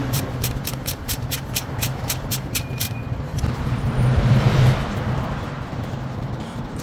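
A socket ratchet clicks rapidly, about six clicks a second, as it loosens the oil filter housing cap. The clicking stops about three seconds in and is followed by a soft scraping as the cap is turned by hand. A steady low hum runs underneath.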